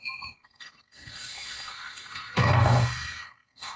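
Roasted cashews and raisins being emptied from a small pan into a steel pan of kesari: light clicks, a scrape, then one loud knock of the small pan against the steel pan about two and a half seconds in.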